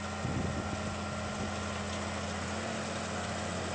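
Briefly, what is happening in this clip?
Claas Challenger rubber-tracked tractor's diesel engine running steadily while pulling a cultivator through the soil.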